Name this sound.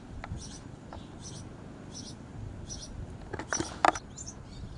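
bird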